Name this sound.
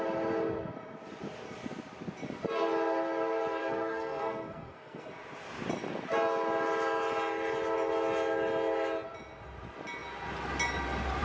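freight train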